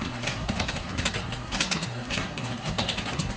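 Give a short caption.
Typing on a computer keyboard.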